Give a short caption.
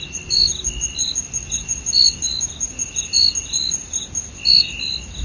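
Crickets and other night insects calling: a steady high trill with repeated regular chirps over it, faint.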